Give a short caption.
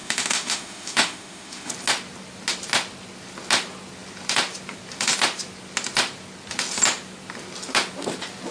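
ZVS-driven high-voltage Jacob's ladder arcing.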